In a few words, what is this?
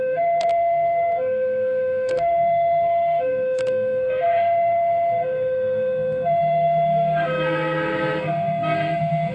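crossing alarm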